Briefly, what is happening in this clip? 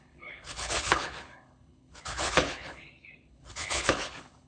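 Knife cutting through crisp vegetables on a cutting board, in slow, even strokes.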